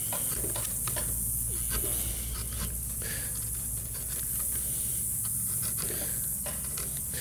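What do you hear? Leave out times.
Carving gouge pushed by hand through pine, giving quiet slicing and scraping strokes and small clicks as chips break away, over a low steady hum.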